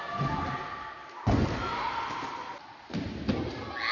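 Skate wheels rolling on wooden skatepark ramps, with a hard thud of a landing about one and a half seconds in and two smaller knocks near the end, over the chatter of a crowd of children.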